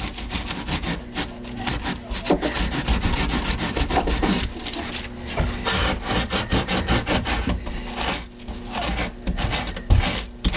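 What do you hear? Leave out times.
A small hand rasp scraping and shaving rigid extruded foam.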